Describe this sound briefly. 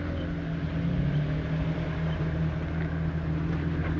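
Jeep Wrangler JK's 3.8-litre V6 engine working at crawling speed up a rock slab, its pitch rising and falling with the throttle.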